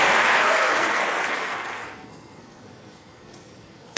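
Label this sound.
applause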